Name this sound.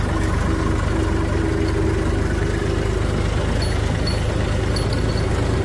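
tractor engine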